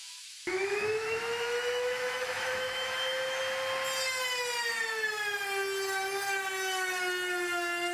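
Hand router mounted under a work table, running and cutting a board fed along the fence: a steady high whine that comes in about half a second in and drops in pitch about four and a half seconds in as the bit takes the cut.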